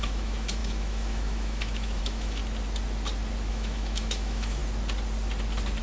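Computer keyboard keys clicking one at a time at an unhurried pace while a command is typed, with one louder keystroke about five and a half seconds in. A steady low hum runs underneath.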